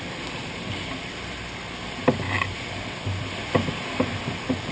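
Sea water lapping faintly around sea kayaks inside a sea cave, with several short sharp slaps of water in the second half.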